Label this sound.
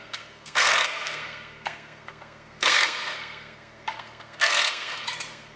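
cordless drill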